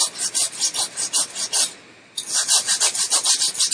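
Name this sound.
brush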